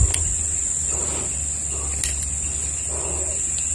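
A steady, high-pitched insect buzz, with two sharp clicks: one near the start and one about one and a half seconds in.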